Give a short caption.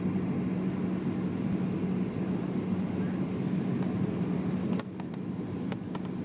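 Cabin noise inside a Boeing 737-800 on approach: a steady rush of airflow with the hum of its CFM56 jet engines.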